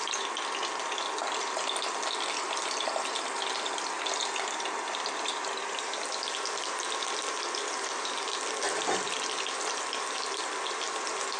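Breaded chicken nuggets frying in shallow vegetable oil in a ceramic pan: a steady, dense sizzle and crackle, with a faint steady tone underneath.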